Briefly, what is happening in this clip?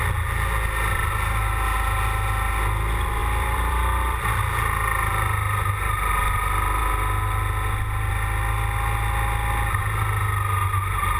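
BMW GS boxer-twin motorcycle riding at road speed, its engine note rising and falling through the curves, with heavy wind rush on the microphone.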